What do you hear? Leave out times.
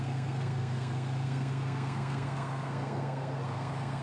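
New Holland CX8070 combine harvester running steadily under load while threshing wheat: a loud, even drone of its engine and threshing machinery with a strong low hum.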